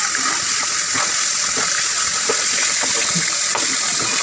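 Biscuit dough deep-frying in a pan of hot oil: a steady sizzle with faint crackles, and one light tap about four seconds in.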